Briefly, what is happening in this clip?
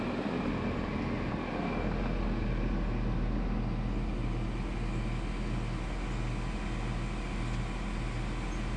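2021 Rheem Classic 14 three-ton central air conditioner's outdoor unit running steadily, its compressor humming under the rush of the condenser fan.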